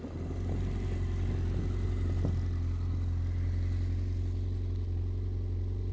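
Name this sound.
snowmobile engine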